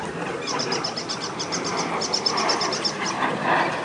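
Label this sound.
bird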